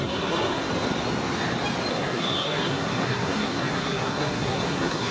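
Steady roadside traffic noise: a continuous rush and rumble of passing road vehicles.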